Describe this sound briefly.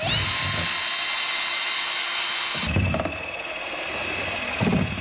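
Cordless drill spinning a homemade paint-stirrer rod in a plastic can, mixing engine oil with about 10% petrol.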